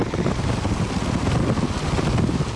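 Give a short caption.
Strong wind buffeting the microphone, a loud, gusty rumble.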